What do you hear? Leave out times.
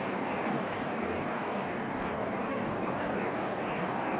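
A diesel multiple-unit passenger train passes at speed.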